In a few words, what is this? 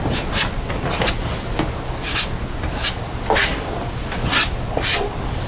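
scraping tool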